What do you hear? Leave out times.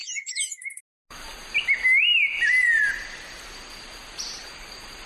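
Sayaca tanager singing: bursts of fast, squeaky twittering notes with short pauses, some phrases ending in a brief trill, over a rapid high ticking.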